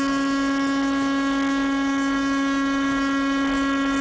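Semi truck's horn held in one long steady blast of about five seconds, starting and stopping abruptly: a warning at a tractor-trailer merging into its lane.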